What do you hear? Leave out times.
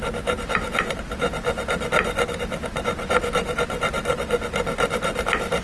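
Hand file scraping in short strokes on the threaded steel breech end of a rifle barrel held in a vise.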